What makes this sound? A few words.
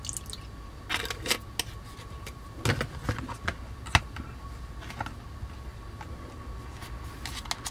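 bubble machine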